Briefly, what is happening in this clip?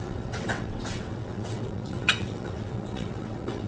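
A few faint clicks and clinks of forks against a plate and light handling of food during a meal.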